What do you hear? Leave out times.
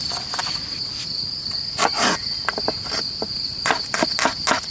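Steel cleaver knocking on a wooden cutting board: a few hard single knocks.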